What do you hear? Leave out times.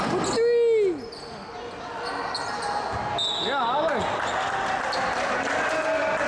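Basketball game sounds in a gymnasium: many voices of players and spectators overlapping, with a basketball bouncing on the court.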